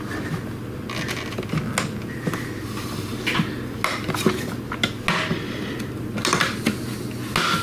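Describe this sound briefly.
Irregular plastic clicks and taps as the top cover of a Miele S6 canister vacuum is handled and pried into place.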